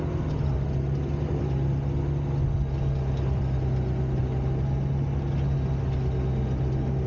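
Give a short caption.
Modern farm tractor's diesel engine running steadily under load while pulling an implement across a field.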